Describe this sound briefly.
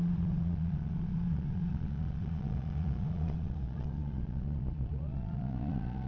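Motorboat engine running steadily at speed, with water rushing along the hull and wind on the microphone.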